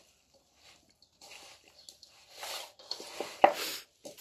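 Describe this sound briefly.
Hands tossing and squeezing spice-coated dried radish pieces in a stainless steel bowl: irregular crunching and rustling.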